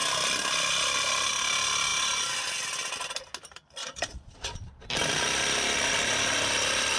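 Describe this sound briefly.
Reciprocating saw cutting through a 2.5-inch steel exhaust pipe, running in three long stretches with short stops and a few brief stop-start bursts between them.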